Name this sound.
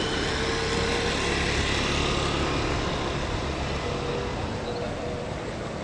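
traffic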